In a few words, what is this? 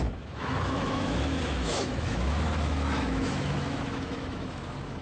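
car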